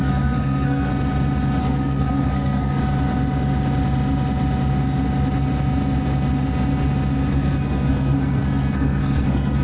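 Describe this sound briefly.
Shipboard machinery running steadily: a loud low drone with a few steady whining tones above it.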